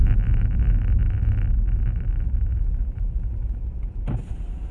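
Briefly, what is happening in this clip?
Car driving, picked up by a dashcam's microphone.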